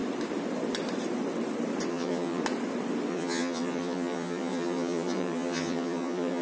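Banana pieces frying in butter and caramelizing brown sugar in a frying pan, a steady sizzle, with a few sharp clicks of a metal fork and wooden spatula against the pan as the bananas are turned.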